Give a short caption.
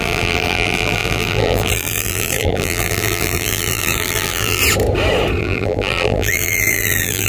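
Radio-controlled model excavator's small electric motors whining as the boom, arm and tracks move, in short runs that rise and fall in pitch with abrupt breaks between them.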